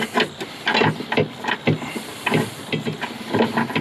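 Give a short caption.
A bolt being fed through its hole and threaded by hand into the rear strut mounting of a Mini R50: a run of irregular metal clicks and clinks.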